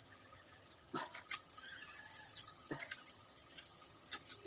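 Steady high-pitched drone of insects, with two faint short calls about one and three seconds in.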